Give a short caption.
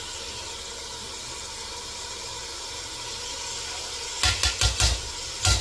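Spoons and bowls clinking and knocking: scattered sharp knocks and several quick runs of four to six taps as spices are shaken into a steel bowl of gram flour, over a faint steady hiss.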